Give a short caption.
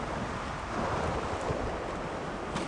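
Kayak paddle strokes in calm sea water.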